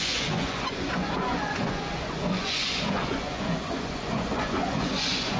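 Steam locomotive hissing, with a rush of steam about every two and a half seconds over a steady background of metallic clanks and squeaks.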